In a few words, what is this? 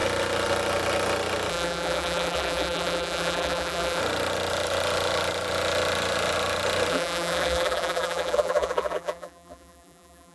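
model steam engine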